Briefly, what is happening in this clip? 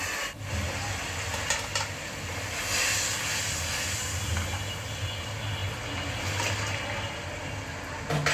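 Steady hiss of food cooking on a gas stove, with a wooden spatula scraping and knocking against a metal kadai as vegetables are stirred.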